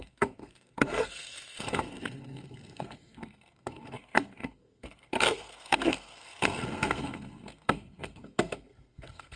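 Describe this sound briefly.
Small wind-up toy Hummer trucks handled on a wooden tabletop: a busy run of plastic clacks and knocks as they are set down and bump together, with stretches of their little wheels rolling and rattling across the wood.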